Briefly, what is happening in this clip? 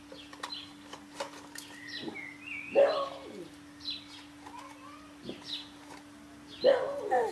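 Small birds chirping in short, scattered calls over a faint steady hum.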